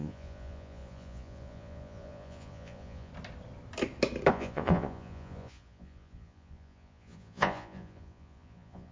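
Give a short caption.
Kitchen knocks of a knife and a ceramic bowl on a bamboo cutting board while a lime is cut.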